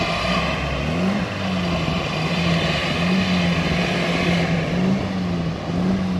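UAZ off-roader's engine revving up and down in surges as it pushes through deep mud ruts.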